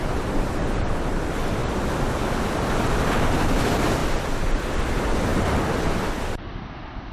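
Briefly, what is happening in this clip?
Loud rushing of surf and wind.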